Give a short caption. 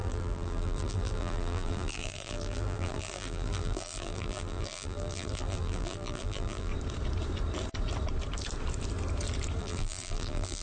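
Close-miked eating of a cheese-dipped fried chicken drumstick: repeated crisp crunches and crackles of the breaded skin as it is bitten and chewed, with wet mouth sounds. A steady low hum runs underneath.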